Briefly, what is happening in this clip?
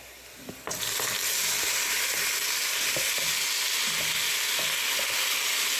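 Onions and chopped tomatoes frying in hot oil in a cooking pot, sizzling steadily, with a spatula scraping and tapping against the pot as they are stirred.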